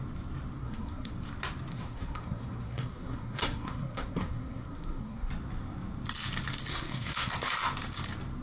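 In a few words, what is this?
card pack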